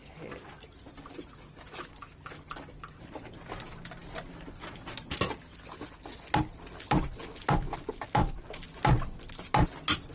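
Rubber mallet striking a wooden beam of a homemade puller rig, about ten sharp blows starting about halfway through and coming faster toward the end, after faint clicking and handling. The blows are meant to shock loose an engine part held under the tightened puller.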